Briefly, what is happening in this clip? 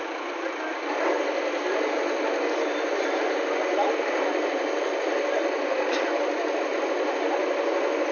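JCB backhoe loader's diesel engine running steadily near idle.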